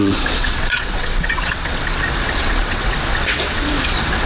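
Whisky poured from a small bottle into a glass, with a few light clicks of glass about a second in. A short hummed voice sound right at the start.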